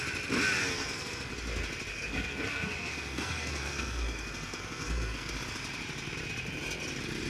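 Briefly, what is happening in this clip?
Honda CR250 two-stroke motocross bike being ridden off-road, its engine revving up and down again and again as the throttle is opened and shut.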